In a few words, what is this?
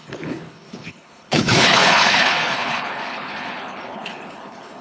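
rifle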